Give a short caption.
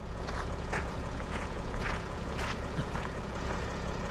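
A vehicle driving along a paved road.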